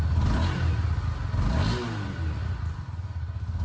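2023 Honda CB300F's oil-cooled single-cylinder engine idling through its stock exhaust, blipped twice on the throttle, about half a second and one and a half seconds in, each rev rising and falling back to idle.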